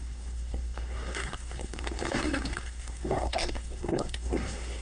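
Sparkling water sipped from a plastic cup and swallowed, heard as faint wet mouth clicks and gulps close to the microphone.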